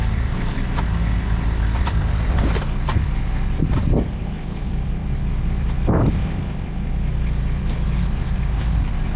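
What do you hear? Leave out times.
Mini excavator's diesel engine running steadily under load as it digs and moves earth, with several sharp knocks along the way.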